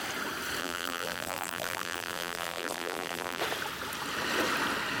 Les Portes-en-Ré, France - The whales beach on Ré island
Recording of the sea during one hour on the whales beach. At the beginning, teenagers are loudly playing. Just after I move on the right, behind big rocks. It's low tide. Waves are small, ambiance is quiet. Young children are playing on the beach or in the water. On the distant whales beacon, a storm thuds.